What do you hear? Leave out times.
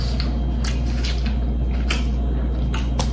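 Eating sounds from shrimp being peeled and eaten: irregular soft, wet clicks and chewing smacks over a steady low hum.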